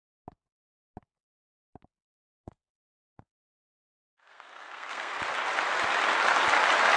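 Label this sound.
footsteps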